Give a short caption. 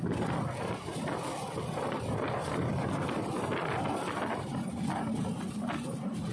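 Motorcycle riding along a rough country road: wind buffeting the action camera's microphone, with the engine running underneath.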